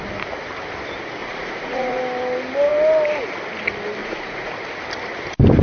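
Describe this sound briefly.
A river running over rocks, a steady faint rush.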